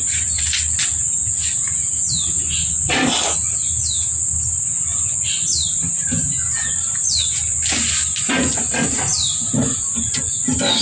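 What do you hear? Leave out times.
Steady high-pitched insect buzz, with short scattered chirps and a few brief knocks or taps.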